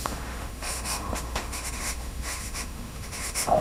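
Marker writing on a paper flip-chart pad: a series of short, faint scratchy strokes as letters are drawn.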